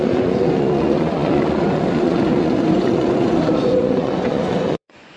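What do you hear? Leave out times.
Caterpillar 953 track loader heard from the operator's seat: a steady, loud diesel engine and running gear, with several whining tones that slide up and down in pitch as it works.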